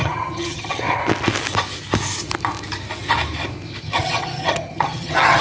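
Fingers rubbing ghee over an aluminium idli plate: soft rubbing and scraping with scattered light clicks.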